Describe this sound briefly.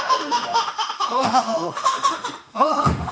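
A baby laughing hard in several breathless bursts of rapid, pulsing giggles.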